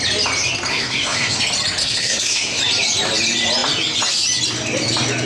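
Fischer's lovebird singing a long, continuous stream of high, rapid chattering chirps.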